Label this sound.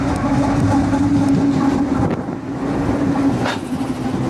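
freight train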